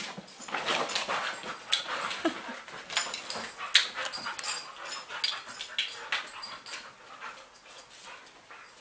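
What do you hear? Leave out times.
Two dogs play-wrestling: irregular scuffling and sharp claw clicks on the floor, with short dog vocal sounds mixed in.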